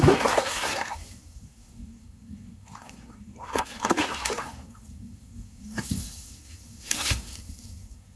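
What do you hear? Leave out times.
Water splashing and sloshing in four separate bursts.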